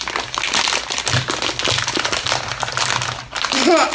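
Plastic snack bag crinkling and crackling as it is pulled and worked open by hand, a dense run of crackles that lets up briefly near the end.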